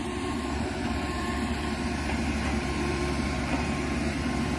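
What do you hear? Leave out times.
Komatsu PC195 hydraulic excavator's diesel engine running steadily while it digs out roots and brush, with a handful of sharp knocks spread through.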